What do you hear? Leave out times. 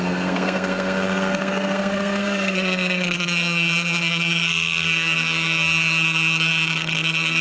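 Onboard sound of a 1982 Van Diemen Formula Ford's 1600 cc Ford Kent four-cylinder racing at high revs. Its note dips and climbs through the corners, with a few quick pitch steps at gear changes.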